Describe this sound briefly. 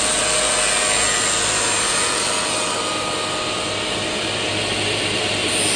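Four-sided planer moulder running, its cutterhead spindles planing boards as the feed rollers push them through.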